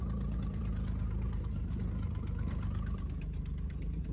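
Truck engine running steadily while the truck drives off-road through tall grass.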